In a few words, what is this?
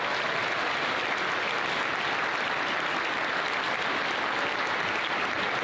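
audience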